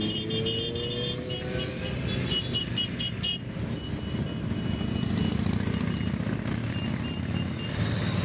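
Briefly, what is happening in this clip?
A convoy of motor vehicles driving past, engines rising in pitch several times as they accelerate, with short horn toots now and then.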